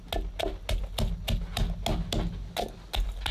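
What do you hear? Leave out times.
Repeated blows of a hand striking tool.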